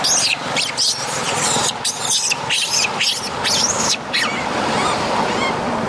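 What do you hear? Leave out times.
Macaque monkeys screaming.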